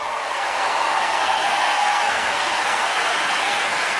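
A steady rushing noise with no tune or rhythm, swelling during the first second, then holding level.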